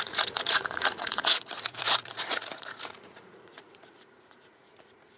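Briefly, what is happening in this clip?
Baseball card pack wrapper being torn open and crinkled by hand.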